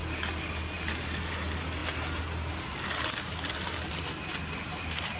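Dry leaves rustling and crackling as monkeys move over the leaf-covered forest floor, with bird calls in the background.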